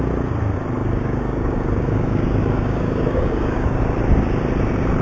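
Yamaha Byson motorcycle's single-cylinder engine running at a steady cruise, with wind and road noise over it.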